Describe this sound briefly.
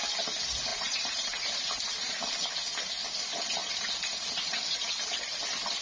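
Catfish deep-frying in a wok of hot oil: a steady sizzle with many small crackles and pops.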